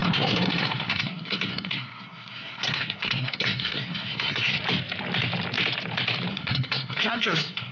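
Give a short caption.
Horses' hooves on packed dirt.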